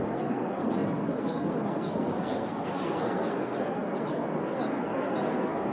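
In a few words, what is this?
bird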